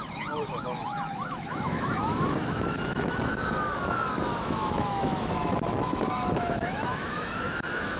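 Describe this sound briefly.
Police sirens on pursuing patrol cars, overlapping out of step in a slow rising-and-falling wail.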